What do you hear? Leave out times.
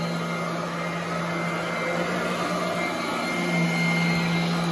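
Royal commercial upright vacuum cleaner running on carpet: a steady motor hum with a thin high whine and a rush of air.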